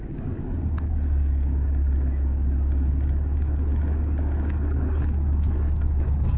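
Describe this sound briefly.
Steady low rumble and road noise of a moving road vehicle, heard from inside its cabin.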